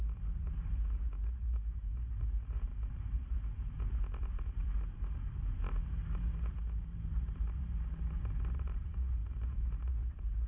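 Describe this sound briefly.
Polaris RZR side-by-side driving a rough dirt trail: its engine runs with a steady low rumble, the note rising and falling as the throttle changes.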